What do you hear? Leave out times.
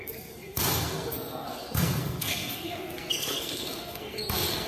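Volleyball being hit and bouncing on a hardwood gym court during a rally, sharp slaps and thuds echoing in the large hall, with players' shouted calls and a few short high shoe squeaks on the floor.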